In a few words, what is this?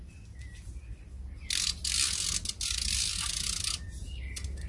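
ratchet wrench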